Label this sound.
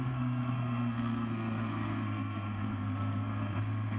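motorcycle engine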